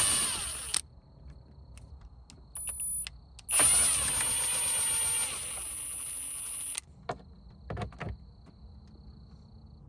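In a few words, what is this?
electric screwdriver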